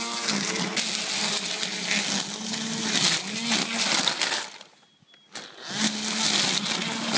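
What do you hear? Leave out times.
Cordless 40-volt battery string trimmer running and cutting grass and weeds: a steady electric motor whine with the line's hiss, rising in pitch as it spins up when the trigger is pulled.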